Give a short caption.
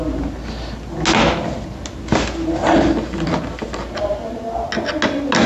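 Phillips screwdriver turning a screw out of a motorcycle's plastic dashboard panel: faint scattered clicks and ticks of the tool and plastic, with a few sharper clicks.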